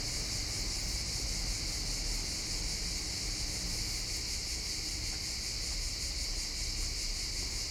bologna, via vallescura, ingresso ingegneria
summer, car, step, cicadas, voice
18 July 2011, 09:00